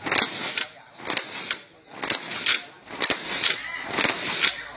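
A ngo boat rowing crew shouting together in time with their paddle strokes, a loud group call about once a second in a steady rhythm.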